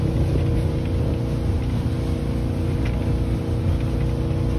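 Speedboat engine running steadily at speed, a constant drone under a low rush of wind and water.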